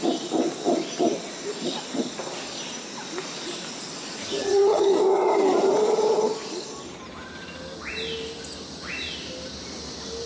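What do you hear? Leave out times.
Cats crying out as they wrestle.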